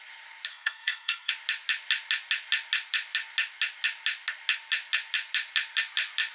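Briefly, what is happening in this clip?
Small hammer tapping rapidly on a silver chain link's pin against a steel bench block.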